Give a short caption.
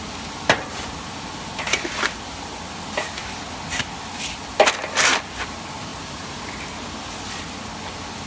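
Electric continuous barley roaster running: a steady machine noise with irregular clicks and short rustling rattles of barley grains tumbling in the rotating drum.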